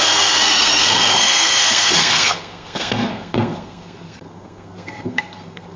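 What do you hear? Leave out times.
Cordless drill boring into an oak crossbow stock.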